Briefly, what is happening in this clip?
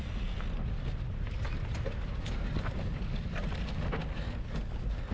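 Wind buffeting a camera microphone on a moving mountain bike, over the rumble of knobby tyres rolling on rocky ground and the rattle and knocks of the bike over rough rock.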